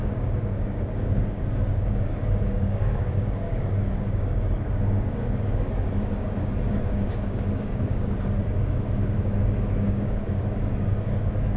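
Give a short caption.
Colored pencil scratching on paper as it shades in a drawing, over a steady low hum.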